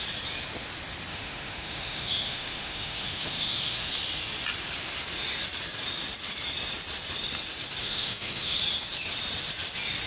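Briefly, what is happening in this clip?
Outdoor ambience of birds chirping.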